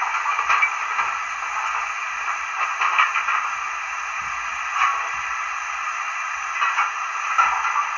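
Sound-fitted Bachmann 94XX pannier tank OO gauge model playing steam-locomotive sounds from its DCC decoder through its small onboard speaker as it moves: a steady thin hiss with little bass, broken by a few louder irregular puffs.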